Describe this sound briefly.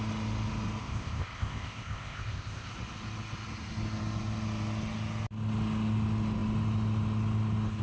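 Longtail boat's engine running steadily under way, a loud low drone with a hiss of wind and water over it. It breaks off briefly a few times, its pitch and loudness shifting slightly each time it comes back.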